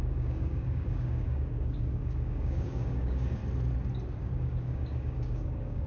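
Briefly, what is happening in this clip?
Cabin sound of a 2005 New Flyer DE40LF diesel-electric hybrid bus running: a continuous low drivetrain rumble that swells and eases.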